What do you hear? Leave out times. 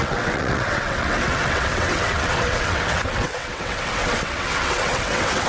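Water rushing and a rider sliding fast through an enclosed water-slide tube, with wind on the microphone.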